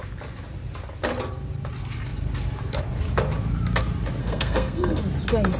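Wooden pestle pounding green peppers, garlic and onion in a plastic bowl: a handful of irregular, dull knocks a second or more apart.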